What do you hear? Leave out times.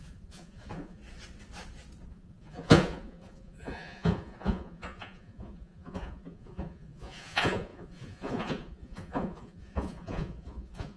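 Irregular metal knocks and clunks as an ATV engine is set down into the Kawasaki Bayou's frame.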